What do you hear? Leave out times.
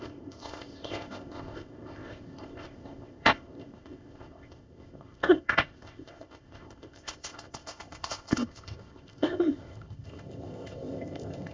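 Crisp, hollow panipuri shells crunching and being chewed.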